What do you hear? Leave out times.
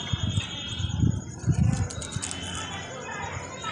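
A rose-ringed parakeet nibbling a biscuit held in its foot inside a metal cage: scattered small crunching clicks and irregular low knocks.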